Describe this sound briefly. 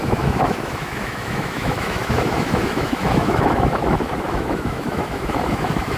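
Wind rushing and gusting on the microphone of a Honda Click 125i scooter under way, over the rumble of its engine and the road.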